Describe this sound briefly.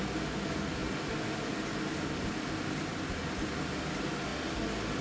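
Cha kwai (fried dough sticks) frying in hot oil in a pan: a steady sizzle, with a low steady hum underneath.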